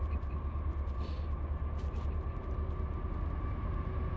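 Low, steady rumble of a CSX freight train coming on from a distance at speed, with a faint steady tone above it.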